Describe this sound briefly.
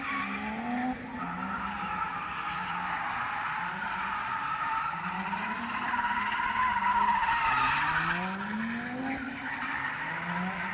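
Toyota Chaser JZX100's straight-six engine revving up and falling back again and again as the car drifts, with its tyres squealing throughout.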